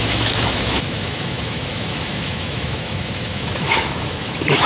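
Steady soft hiss of light wind on the microphone, with a short sharp click about four seconds in.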